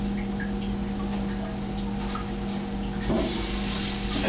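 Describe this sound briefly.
Scattered light clicks and knocks as a plastic jug is handled at a kitchen sink, over a steady low hum.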